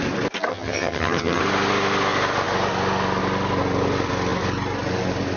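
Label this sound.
lawn mower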